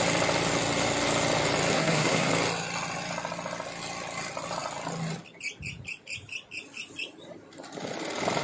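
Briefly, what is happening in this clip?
Sewing machine doing free-motion embroidery, running fast in four long bursts with a steady motor whine. Between the bursts it slows to a quieter, rapid clatter of single stitches.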